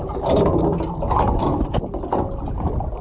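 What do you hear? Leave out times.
Water noise heard by a camera held underwater: a loud, muffled, low rush.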